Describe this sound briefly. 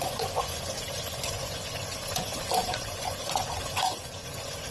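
A steel spoon clinking and scraping against a steel bowl and an aluminium pressure cooker as thick ground masala paste is scooped onto chicken in hot mustard oil, about eight light clicks spread over the time, over a low steady sizzle from the pot.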